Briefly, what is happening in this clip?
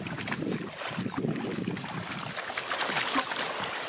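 Bare feet and hands sloshing and splashing through shallow muddy water, with wind rumbling on the microphone.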